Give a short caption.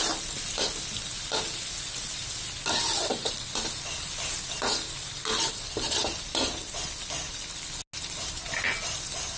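Chopped tomato, chillies, shallots and garlic sizzling in hot oil in a wok. A metal spatula scrapes and knocks against the wok again and again as the mixture is stirred.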